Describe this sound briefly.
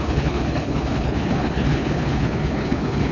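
Bard wall-mount heat pump running in heat mode: a steady low compressor hum under the even rush of its outdoor fan. The level swells and falls a few times.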